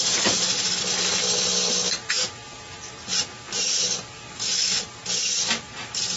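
Metal-gear RC servo humming with a steady hiss while a servo tester holds it centered; the hum cuts off about two seconds in. It is followed by about six short rubbing, scraping sounds of fingers working on the servo and its horn.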